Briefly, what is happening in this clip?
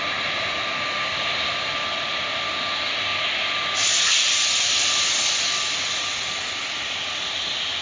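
Electric locomotive hauling a passenger train past: a steady rush of running noise with a faint constant high tone.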